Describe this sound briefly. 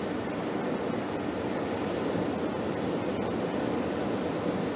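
Steady road and wind noise inside a car cruising at highway speed, with a faint low hum.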